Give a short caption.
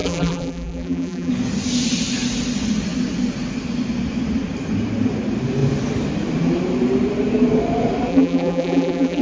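Metrowagonmash 81-series metro train pulling out of the station.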